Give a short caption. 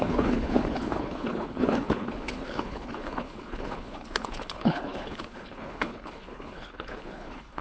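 Crunching on a gravelly dirt trail.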